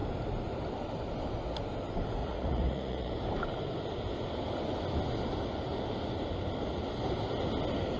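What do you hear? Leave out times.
Steady rushing of sea surf breaking and washing against a rocky shore ledge.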